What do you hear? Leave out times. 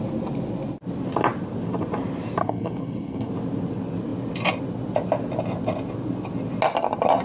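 Hermit crabs moving about inside a hard plastic mirror bowl: scattered light clicks and taps of shell and legs on the plastic.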